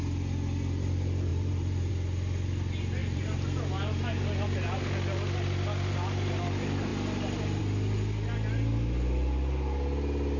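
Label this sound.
car engine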